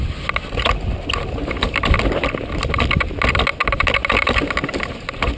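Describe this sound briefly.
Downhill mountain bike running fast over a rough dirt trail: a constant clatter of the bike and tyres hitting roots and rocks, with many sharp knocks.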